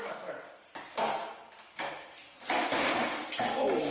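Skateboard knocking on a concrete garage floor: about four sharp clacks of the deck and wheels striking the concrete, each trailing off briefly in the bare garage.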